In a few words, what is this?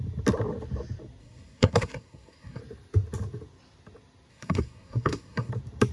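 handling noise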